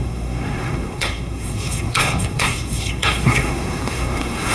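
Chalk tapping and scratching on a blackboard during writing: about five faint, sharp clicks spread over a couple of seconds, then a soft hiss near the end.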